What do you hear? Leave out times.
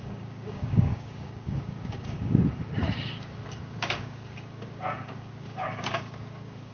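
Aluminium ladder and wooden blocking being shifted and set on uneven ground.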